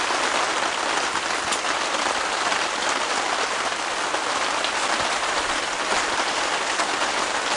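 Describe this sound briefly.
Steady rain falling on a tent's roof and panels, heard from inside the tent as an even, unbroken hiss.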